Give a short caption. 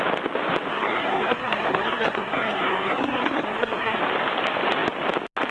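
Firecrackers and fireworks going off all around in a dense, unbroken crackle of countless small bangs.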